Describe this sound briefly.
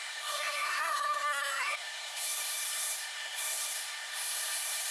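Steady hiss of a woodworking machine running.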